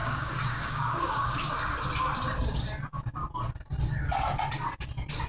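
Kitchen tap running in a steady stream for about two and a half seconds, then turned off, followed by a few light knocks and handling sounds.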